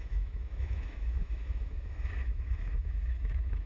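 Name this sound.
wind noise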